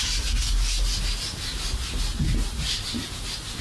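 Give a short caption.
Whiteboard being wiped clean by hand.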